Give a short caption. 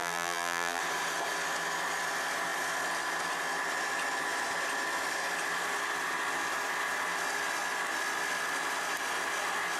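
Continuous machine noise from building work: a steady hum with several constant whining tones, unchanging throughout. It measures close to 90 dBA inside, where 45 dBA is the permitted limit.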